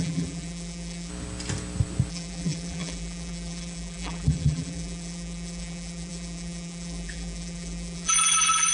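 A phone rings loudly near the end, a ringtone of several steady high tones that starts suddenly, opening a staged phone call. Before it there are a few soft bumps and two low knocks about halfway through.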